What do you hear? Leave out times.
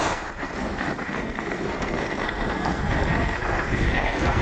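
Wind buffeting a GoPro's microphone during a downhill ski run, with skis hissing and scraping over groomed snow.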